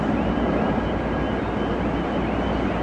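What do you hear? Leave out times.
Korail 311000-series electric commuter train running slowly on the tracks: a steady rumble with wind on the microphone, growing slightly louder.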